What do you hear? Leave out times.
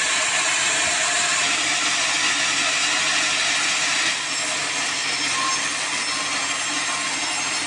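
Band sawmill blade cutting lengthwise through a mahogany log: steady sawing noise of the blade and mill.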